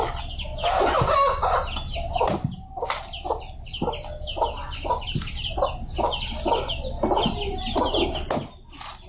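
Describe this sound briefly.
A blunt knife chopping into the husk of a young coconut: about half a dozen sharp, spaced-out strikes. Chickens cluck throughout.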